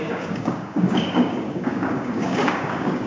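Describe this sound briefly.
Table tennis ball in a fast rally.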